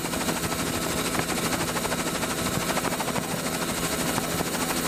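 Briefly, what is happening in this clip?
Helicopter heard from inside the cabin: continuous rotor chop and engine drone with wind noise.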